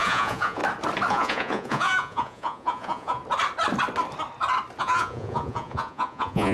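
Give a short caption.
Chickens clucking and squawking in a rapid flurry of short calls.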